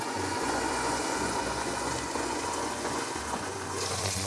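Sweet potato chunks deep-frying in oil under a glass lid in a frying pan, a steady sizzle. About four seconds in the lid is lifted and the sizzle turns brighter and more open.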